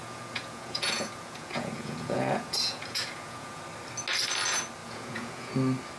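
Small metal parts and a soldering iron being handled on a table: a few light clinks, then a louder metallic clatter that rings for about half a second, about four seconds in.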